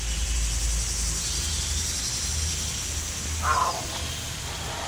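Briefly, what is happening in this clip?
Outdoor ambience with a steady low rumble and a high even hiss throughout.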